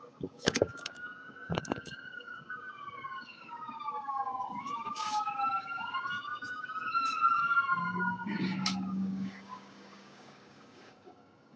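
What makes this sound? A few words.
siren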